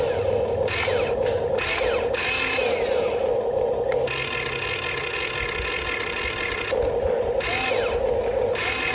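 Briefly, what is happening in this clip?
Huina 1592 RC excavator's electric gear motors running in short stop-start bursts as the boom, arm and bucket move to dig.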